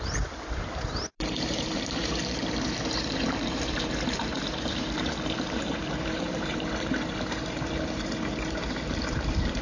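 Water pouring from a pipe into a fish pond, a steady splashing trickle, with light rain falling on the water. The sound cuts out completely for a moment about a second in.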